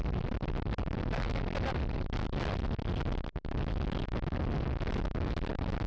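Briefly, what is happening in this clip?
Motorcycle riding at speed, heard from on the bike: a loud, steady rush of engine and wind noise that does not let up.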